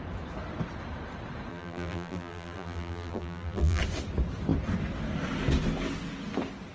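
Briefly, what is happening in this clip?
Steady traffic-like background noise with scattered clicks and knocks.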